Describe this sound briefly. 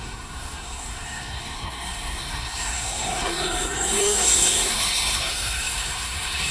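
Brushless electric motor (2212, 2200kV) and pusher propeller of an RC model jet flying, a steady whine with many overtones.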